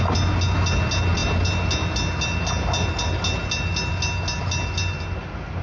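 Electric-bell level-crossing alarm ringing in rapid, even strokes, then stopping about five seconds in as the crossing clears. Under it the low rumble of a departing KiHa 200 diesel railcar fades away.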